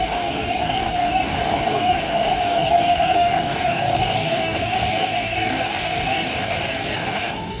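MTR East Rail Line nine-car electric train moving along the platform, its motors giving a steady whine that cuts off sharply about seven and a half seconds in. A high, wavering wheel squeal joins from about three and a half seconds in.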